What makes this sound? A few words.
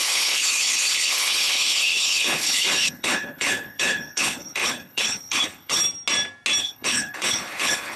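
angle grinder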